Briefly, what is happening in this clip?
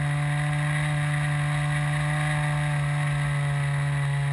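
Model plane's OS 55 AX two-stroke glow engine and propeller, heard from on board, running steadily at high revs.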